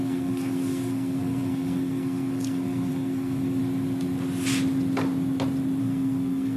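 Steady low electrical hum of the room's sound system, with a few faint clicks and taps from handling the laptop and lectern, the clearest about four and a half to five and a half seconds in.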